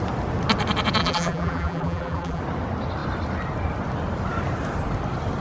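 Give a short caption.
A goat bleating.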